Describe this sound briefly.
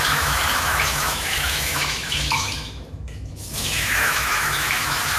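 Running water splashing on a foam vacuum-cleaner filter as it is rinsed and squeezed by hand.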